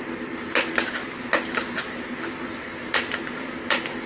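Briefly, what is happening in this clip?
Fingernails picking and scratching at tape on a small cardboard box, giving irregular sharp clicks and ticks.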